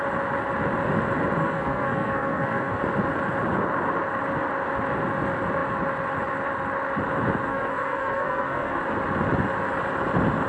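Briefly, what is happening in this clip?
Joyor S5 electric scooter cruising at a steady speed: the motor's steady whine holds one pitch over wind buffeting the microphone and tyre noise.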